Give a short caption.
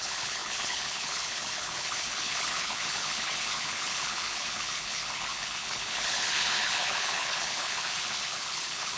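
Chicken pieces frying in very hot oil in a frying pan.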